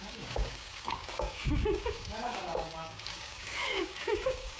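Boiled macaroni frying in ghee and oil in a pot, sizzling as a wooden spoon stirs it, with irregular knocks and scrapes of the spoon against the pot.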